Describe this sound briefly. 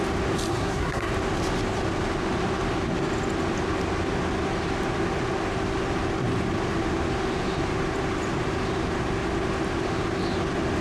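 Steady room hum with a constant low tone.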